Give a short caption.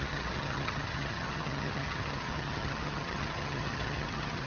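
Steady rushing noise with no distinct tones or rhythm.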